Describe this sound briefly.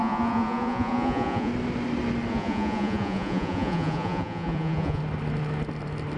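Yamaha R1 inline-four sportbike engine heard from on board at track speed.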